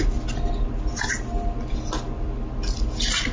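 Oracle cards being handled and laid down on a table: a few faint, scattered slides and light taps of card stock.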